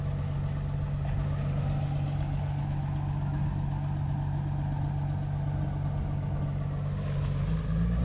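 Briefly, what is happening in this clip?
A truck engine idling steadily.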